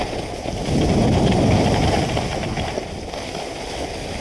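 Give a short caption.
Skis sliding and scraping over packed snow during a downhill run, with wind rushing over the microphone.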